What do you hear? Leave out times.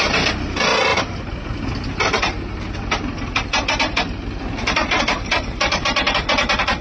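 Diesel engine of a heavily loaded log truck running low as it crawls downhill, under a rapid, irregular clatter of knocks and rattles.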